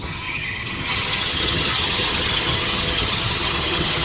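Bathroom sink tap turned on, water running steadily into the basin. The flow builds over the first second, then holds.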